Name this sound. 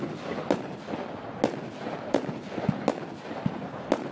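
fireworks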